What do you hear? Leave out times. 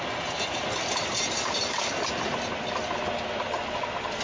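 Semi tractor's diesel engine running at low speed, heard from inside the cab, with irregular light clicks and rattles over a steady hum.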